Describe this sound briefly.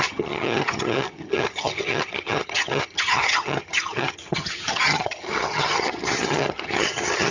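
Close-miked crunching and chewing of pink-coloured ice: a rapid, almost unbroken run of crisp crunches as the ice is bitten and ground between the teeth.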